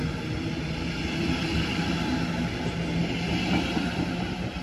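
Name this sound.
train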